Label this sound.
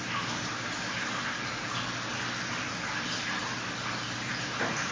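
running water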